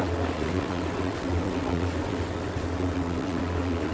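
A boat's engine running steadily at speed, a constant low drone over the rush of the churning wake.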